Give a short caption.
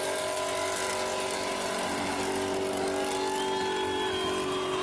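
Holden VP Commodore V8 engine held at high revs through a burnout, its rear tyres spinning on the pad. The engine note stays fairly steady.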